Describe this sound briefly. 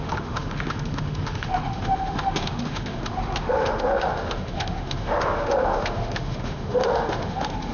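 Dog eating wet raw food from a stainless steel bowl, licking and chewing with many quick clicks of tongue and teeth against the metal, with a few louder knocks of the bowl.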